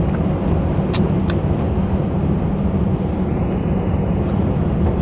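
Steady drone of a lorry's engine and road noise heard from inside the cab while driving, with two faint ticks about a second in.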